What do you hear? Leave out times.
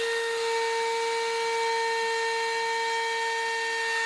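Porter-Cable router spindle on a CNC router running with a steady high-pitched whine as its bit carves engraved lettering into a wooden board.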